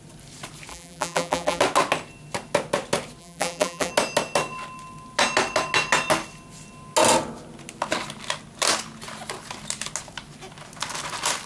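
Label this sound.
cardboard box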